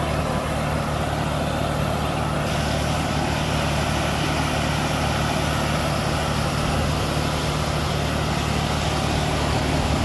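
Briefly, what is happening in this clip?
Kubota NeoStar B2441 compact tractor's three-cylinder diesel engine running steadily under load, mixed with the steady rush of air from the PTO-driven fan of its towed air-blast sprayer while it is spraying.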